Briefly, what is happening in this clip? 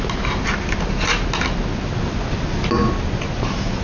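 Eating sounds: small clicks of a wooden fork and spoon against a plastic takeout container and a rice bowl.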